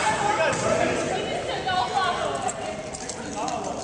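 Several people's voices talking and calling out at once in a gymnasium, with no single voice standing out, and a few footfalls on the hardwood floor.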